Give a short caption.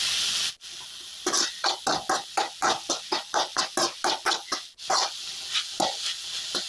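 A metal spoon stirring and scraping a stir-fry of chopped cashew sprouts and grated coconut in an aluminium kadai, over a steady frying hiss.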